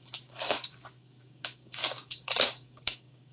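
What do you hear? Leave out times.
Clear plastic packaging crinkling and crackling as it is handled, in several short bursts.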